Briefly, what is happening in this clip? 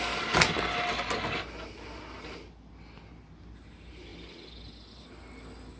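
Samsung DVD player's motorised disc tray closing.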